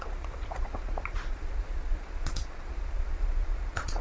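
Computer mouse clicking a few times, about a second apart, as pieces are moved in shogi board software, over a faint low hum.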